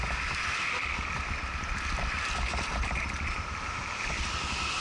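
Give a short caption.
Wind buffeting the microphone of a bicycle-mounted camera, with road noise and passing car traffic while riding down a city street.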